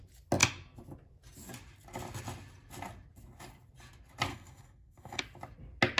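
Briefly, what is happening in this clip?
Handling sounds of small parts on a wooden tabletop: scattered sharp clicks, scratching and rubbing as a battery with neodymium magnets and a bare copper wire coil are handled.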